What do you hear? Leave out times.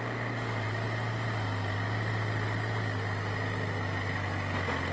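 Case 770EX backhoe loader's diesel engine running steadily as the loader works soil with its front bucket.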